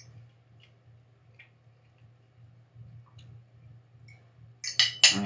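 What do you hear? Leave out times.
Eating from a plate with a fork: a few faint clicks.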